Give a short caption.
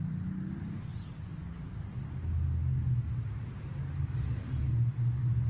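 Street traffic.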